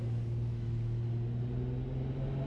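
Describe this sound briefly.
Nissan 350Z's V6 engine heard from inside the cabin as the car accelerates.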